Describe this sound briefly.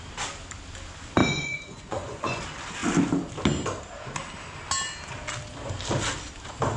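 Metal parts knocking and clinking against each other in irregular knocks.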